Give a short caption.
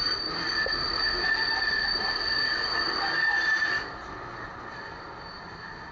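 Tram's steel wheels squealing against the rails.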